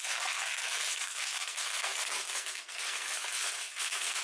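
Plastic packaging crinkling and rustling as it is handled and opened, a continuous run of crackly noise.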